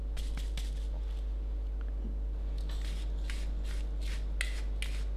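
Wooden grinder mill twisted by hand to grind seasoning, giving short rasping strokes: a few near the start, then a quicker run of them in the second half.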